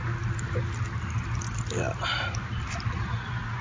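Water trickling out of the threaded end of a garden hose onto grass as the pump fills during priming; the flow means the pump is full. A steady low hum runs underneath, with a brief rustle about two seconds in.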